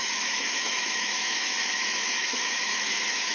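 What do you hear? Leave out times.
Sawmill vertical band saw running and cutting mango wood planks: a loud, unchanging high hiss with a constant whine.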